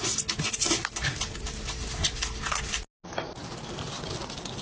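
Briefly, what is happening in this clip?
Close-miked eating sounds from gnawing braised sheep's head meat: wet chewing, sucking and lip smacks with many small clicks.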